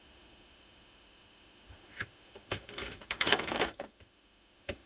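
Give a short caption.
Clicks and rattles of small metal hand tools being handled while working on a washing-machine motor's brush holder.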